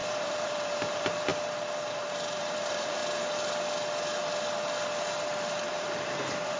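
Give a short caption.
Hot-water pressure washer running just after firing up: a steady drone with a constant whine from its pump and burner blower, and water spraying from the wand.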